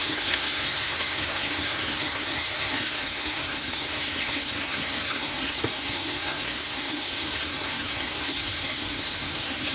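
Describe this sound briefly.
Boneless milkfish (bangus) frying in hot oil in a pan.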